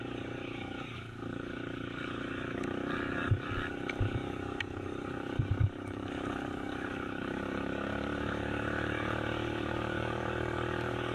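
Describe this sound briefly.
Dirt bike engine running while riding, its pitch rising and falling with the throttle, with wind rushing over the helmet camera.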